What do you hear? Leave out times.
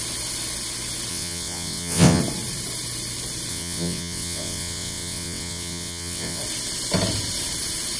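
Chopped onion hitting hot avocado oil in a stainless steel frying pan.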